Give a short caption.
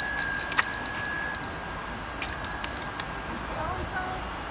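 Last-lap bell on a track lap-counter board rung repeatedly, signalling the final lap to a race walker. It rings in two bouts with a short pause between them, a clear ringing tone with a series of strikes in each bout.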